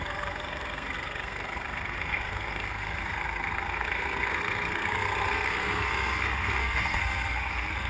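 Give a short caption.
Go-kart engine heard from onboard at racing speed, its pitch rising and falling as the kart brakes and accelerates through corners, over a heavy low rumble from wind on the microphone.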